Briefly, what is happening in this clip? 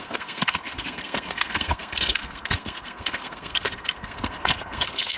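Knocks and clicks of timber being handled and clamped into a frame.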